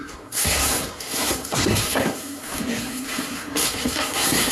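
Items being handled in a cardboard box: a rustling swish about half a second in, then a sharp knock near two seconds, followed by quieter rummaging.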